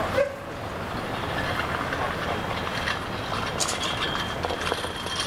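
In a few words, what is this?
ambient noise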